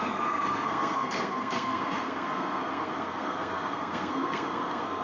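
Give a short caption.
ScotRail Class 158 diesel multiple unit running.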